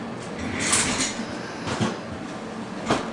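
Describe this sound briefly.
Handling noise: a few rustling swishes and light knocks as things are moved about beside a plastic takeout bag, with two sharp knocks in the later half.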